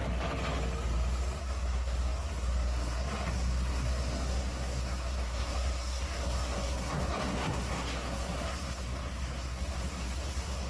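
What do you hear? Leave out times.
Long-reach excavator's diesel engine running steadily, with a few sharp knocks.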